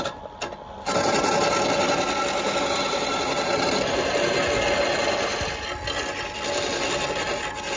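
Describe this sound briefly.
Turning tool cutting a spinning wooden blank on a wood lathe: a steady scraping, shaving noise, broken a few times by brief gaps where the tool comes off the wood.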